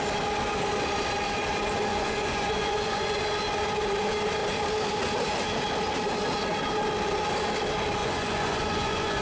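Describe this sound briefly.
Empty coal hopper cars rolling past on steel rails: a steady clatter of wheels on rail with a continuous squeal from the wheels held throughout.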